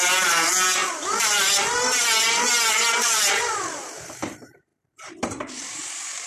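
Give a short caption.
Electric hand planer running and shaving a wooden board in quick repeated passes, its motor whine dipping with each cut over a high hiss of shavings.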